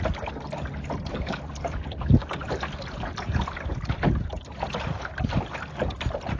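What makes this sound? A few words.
boat hull water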